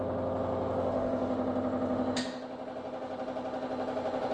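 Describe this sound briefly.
Knee milling machine's spindle running at about 660 RPM with a 2.5-inch carbide face cutter taking a light cut across a steel block, a steady machine sound with an even pulse.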